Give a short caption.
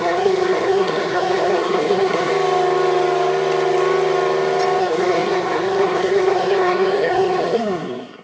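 Zero-turn ride-on mower's engine running at a steady speed, its pitch wavering slightly now and then.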